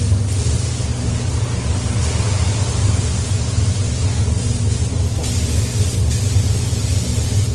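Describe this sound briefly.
Steady low rumble of a spray booth's ventilation running, with several short bursts of hiss from a compressed-air spray gun being triggered on and off.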